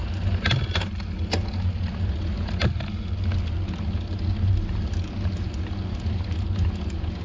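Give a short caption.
Steady low wind rumble and road noise from riding along a road at speed.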